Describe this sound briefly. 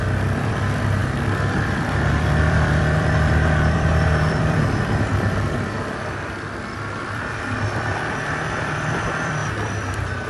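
Yamaha ATV engine running under way on a trail, its note rising and falling as the throttle is worked.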